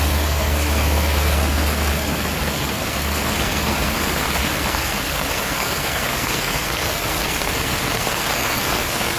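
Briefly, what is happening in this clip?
Steady rain falling on wet paving and plants.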